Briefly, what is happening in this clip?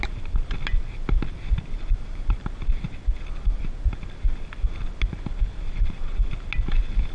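Mountain bike riding down rocky dirt singletrack: a steady low rumble with frequent sharp clacks and rattles as the bike hits rocks and roots.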